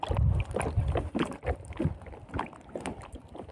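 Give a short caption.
Water sloshing and splashing as a fishing net is hauled up by hand from the water, with many irregular small knocks and ticks from handling the net.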